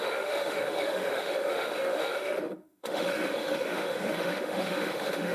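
Zanussi Auto K2214 toy washing machine's small electric motor running with a steady drone. It dies away about halfway through and starts again abruptly a moment later.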